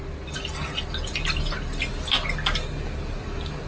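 Vinegar added from a plastic measuring spoon to a pot of sugar syrup and stirred with a silicone spatula: a quick run of small drips and splashes, with one sharper tap about two seconds in.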